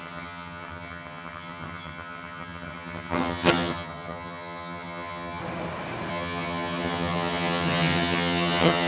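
Passenger train approaching along the line and running past close by, its wheel-on-rail and running noise growing steadily louder. Two sharp knocks about three and a half seconds in.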